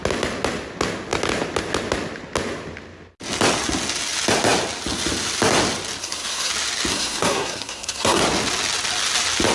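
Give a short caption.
Fireworks going off.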